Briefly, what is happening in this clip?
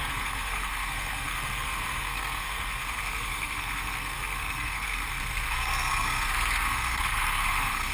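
Steady vehicle noise, mostly a hiss with a low rumble and no clear rising or falling engine note.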